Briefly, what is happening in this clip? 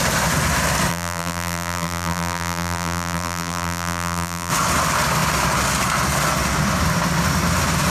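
Yanmar HS 2000 sugarcane harvester running steadily at work: a continuous heavy engine drone with a broad rushing mechanical noise over it.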